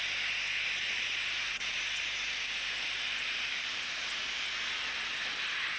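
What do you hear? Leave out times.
Steady loud hiss of steam escaping around a South African Railways class 25 condensing steam locomotive, with no exhaust beat, because its exhaust steam goes to the condenser.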